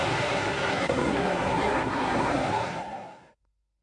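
Road traffic: cars driving past on a road, a steady rush of engines and tyres, with a thin tone falling in pitch near the end. The sound fades out about three and a half seconds in.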